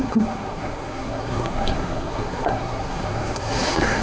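A man's laughter stifled behind his hand: a few short hooting pulses in the first half-second, then quieter, over a low steady hum.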